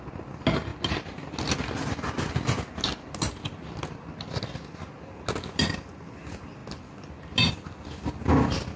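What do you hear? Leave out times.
Close-up eating sounds: a metal fork clinking and scraping on a plate again and again at an irregular pace, with chewing and mouth sounds between.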